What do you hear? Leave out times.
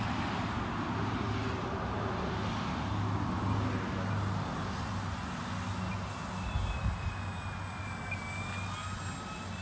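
Electric motors and propellers of an FMS Tigercat twin-engine RC model plane droning as it flies past slowly.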